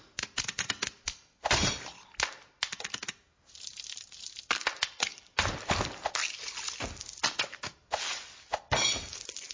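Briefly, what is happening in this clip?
Rapid, irregular series of crunching, cracking and slapping impacts as food is dropped, piled and crushed onto a metal baking tray.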